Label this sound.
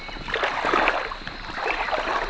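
footsteps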